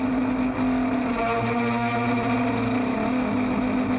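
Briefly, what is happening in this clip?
DJI Phantom quadcopter's motors and propellers running in flight, heard through the GoPro mounted on the drone: a loud, steady hum.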